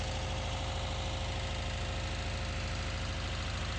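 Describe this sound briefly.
1973 VW Westfalia Campmobile's air-cooled flat-four engine idling steadily just after a cold first start, heard close up in the open engine bay.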